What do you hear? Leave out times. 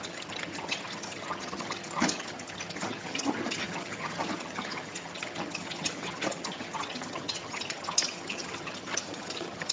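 Shih tzu puppies eating moistened kibble from steel bowls: a continuous patter of small wet smacking and chewing clicks from several mouths at once.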